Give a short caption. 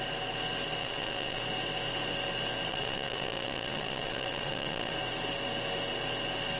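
Metal lathe running at steady speed, a constant whine with a strong high tone, spinning a small glass vacuum tube in its jaw chuck while a small cutter is held against the glass to score it.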